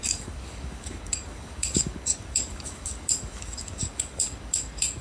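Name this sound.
spoon and bowl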